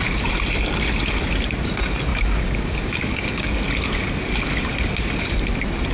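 Small splashes, drips and water lapping around a kayak hull as it is paddled slowly, with scattered irregular ticks over a low steady rumble.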